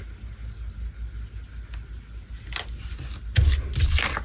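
Hands handling a sticker sheet and paper planner pages on a table: a few soft taps and clicks, then louder rubbing and thudding near the end as the sheet is pressed down flat.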